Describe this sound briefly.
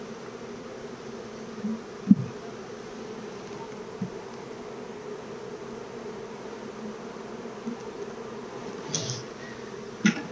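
Steady buzzing hum of a honeybee colony over an open hive. A few short knocks and clicks of wooden hive frames being handled cut through it.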